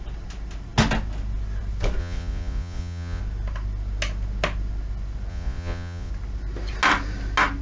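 Scattered clicks and knocks of a charging cable and plug being handled and pushed into the socket of an opened battery speaker. Two sharp clicks about a second before the end are the loudest.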